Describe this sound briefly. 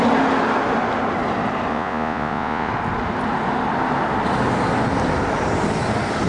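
Road traffic.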